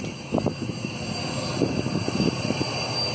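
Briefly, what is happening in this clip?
Twin turbofan engines of a Cessna Citation 500 running with a steady high whine as the jet taxis and turns onto the runway, over an irregular low rumble.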